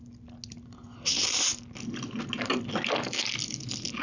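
Close-miked eating sounds of thin spicy wheat noodles (golbaengi somyeon): a short loud noisy burst about a second in, then a run of small wet clicks of slurping and chewing.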